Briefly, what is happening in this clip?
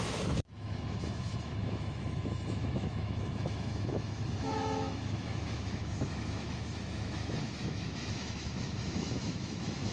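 Passenger train crossing a steel truss bridge: a steady low rumble.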